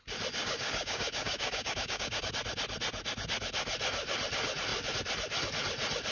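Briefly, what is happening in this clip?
Small stiff-bristled brush from a Turtle Wax Power Out can scrubbing cloth car-seat upholstery in fast back-and-forth strokes, working foamed stain remover into the fabric to lift a stain.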